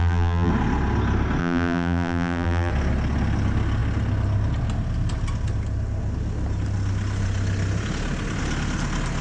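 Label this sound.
vehicle engine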